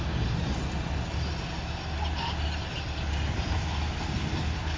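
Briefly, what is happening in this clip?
Heavy tracked diesel construction machinery, an excavator and a bulldozer, running and working, with a steady low engine drone and metallic clanking and squealing from the crawler tracks.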